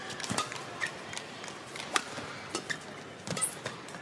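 Badminton rally: a series of sharp racket strikes on the shuttlecock, several under a second apart, with players' footfalls and short shoe squeaks on the court between them.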